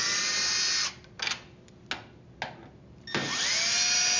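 Cordless drill driver with a Phillips bit backing out two screws: the motor runs twice for about a second each, its whine rising as it spins up and then holding steady. A few light clicks fall in the gap between the runs.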